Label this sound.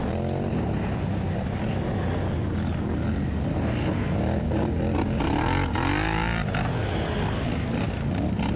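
ATV engine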